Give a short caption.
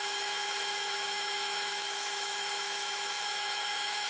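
Metal lathe running at steady speed while turning a small shaft, a constant whine of several even pitches.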